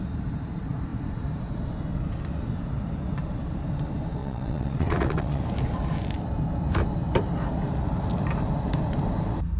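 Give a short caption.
Burritos frying in an oiled pan on a propane camp stove, with scrapes and taps of a spatula against the pan in bunches, over a steady low rumble.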